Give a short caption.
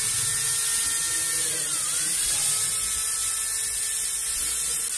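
Bosch GSB 501 electric impact drill, freshly reassembled, run free in the hand for a test.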